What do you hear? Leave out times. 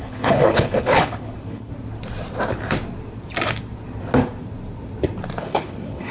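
Handling noise from a black frame display case with clear film: irregular clicks and knocks against a cardboard box.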